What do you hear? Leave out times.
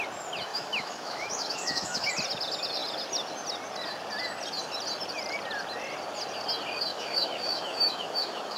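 Many small birds chirping and trilling in quick, scattered bursts throughout, over a steady outdoor background noise.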